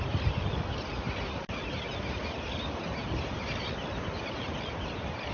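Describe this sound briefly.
A mixed flock of terns and gulls calling continually, many short high calls overlapping, over the steady low rumble of surf breaking on the beach.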